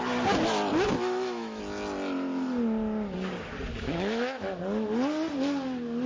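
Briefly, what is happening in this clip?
Rally cars driven hard past on a tarmac stage, one after the other: the engine note climbs through the revs and drops back at each gear change, with sharp cracks at some of the shifts.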